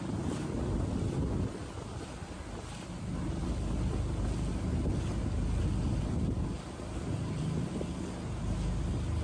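Wind buffeting the microphone at the bow of a small motorized river boat under way, over the rush of water along the hull and a low engine rumble.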